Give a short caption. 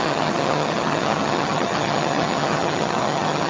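Gas burner's flame jet firing steadily against a fire-barrier panel under a flame test: a constant, even rushing noise with no change in level.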